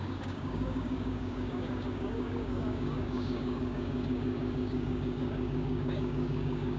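Dodge Charger SRT Hellcat's supercharged 6.2-litre V8 through an aftermarket Vicrez exhaust, running steadily at low revs, a deep even exhaust note that firms up slightly about half a second in.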